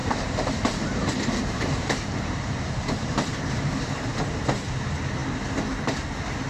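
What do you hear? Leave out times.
Passenger train coach running along the track, its wheels clicking over the rail joints amid a steady rumble and rattle.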